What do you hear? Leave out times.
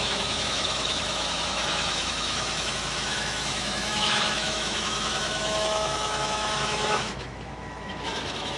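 Foley Belsaw circle sawmill cutting a poplar log. The mill runs at speed.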